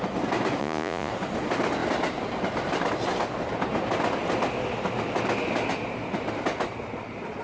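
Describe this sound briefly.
Plastic toy train running on its plastic track, clattering with many irregular clicks and rattles.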